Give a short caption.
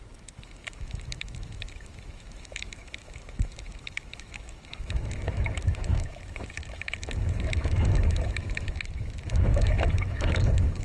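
Underwater sound as heard by a submerged camera: a low wash of moving water with scattered sharp clicks.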